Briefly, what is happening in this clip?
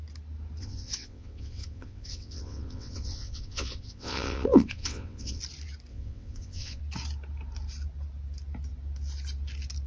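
Die-cut cardstock pieces being handled and shuffled by hand: quiet paper rustles and small clicks as the pieces slide against each other, over a low steady hum.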